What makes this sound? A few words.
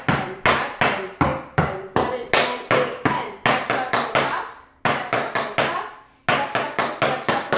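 tap shoes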